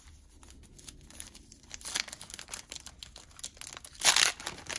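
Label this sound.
card pack wrapper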